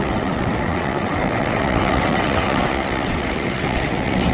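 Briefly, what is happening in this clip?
Ocean surf: small waves breaking and washing up a sandy beach.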